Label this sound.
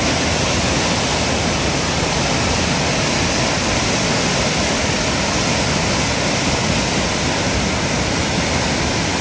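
rushing noise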